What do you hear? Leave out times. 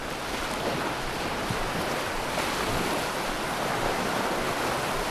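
Ocean surf: waves breaking and washing in.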